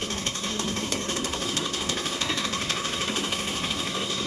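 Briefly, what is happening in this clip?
Miniature park railway train approaching and passing.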